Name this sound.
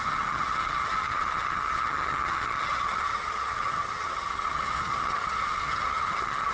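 boat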